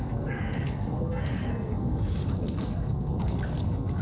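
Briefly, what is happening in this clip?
Water trickling and dripping around a canoe moving on a river, over a steady low rumble.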